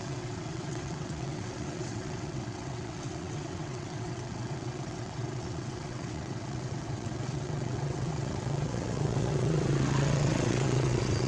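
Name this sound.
vehicle engine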